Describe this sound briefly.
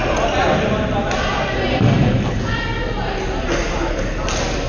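Badminton rackets striking a shuttlecock in a large reverberant sports hall: sharp pops several times over, some from neighbouring courts, over a steady background of voices. A heavier low thump.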